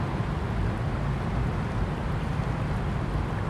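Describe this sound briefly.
Shallow river water flowing and rippling in a steady rush.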